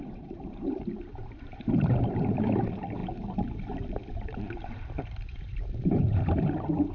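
Muffled underwater sound of water rushing and gurgling past the camera's microphone as a swimmer moves along, with two louder surges about two and six seconds in.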